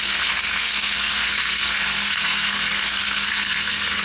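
Whole mojarra fish frying in hot oil in a skillet, a steady sizzle.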